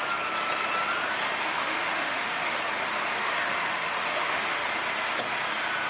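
Land Rover Series 1 challenge truck's diesel engine running steadily under load while it winches a vehicle out of deep water, with a faint high whine that wavers gently in pitch.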